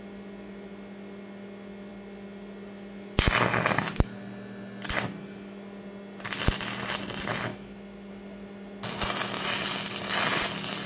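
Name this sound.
arc welder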